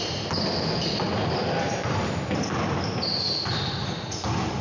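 Basketball game sounds in a large, echoing gym: the ball bouncing on the hardwood floor and players' running feet, with short high sneaker squeaks and some voices on the court.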